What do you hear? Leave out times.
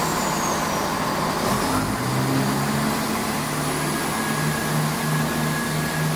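Steady low station hum.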